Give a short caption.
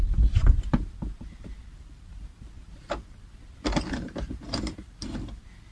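Handling noise from stacked OSB target boards.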